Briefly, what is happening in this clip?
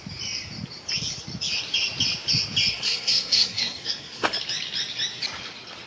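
An outdoor chorus of chirping birds and insects running densely throughout, with a few sharp clicks and some low rustling from handling the banana stem, the banana leaves and the fish.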